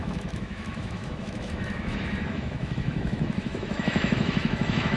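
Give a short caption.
Boeing Chinook HC2 tandem-rotor helicopter flying overhead, its twin rotors beating in a rapid, continuous pulse.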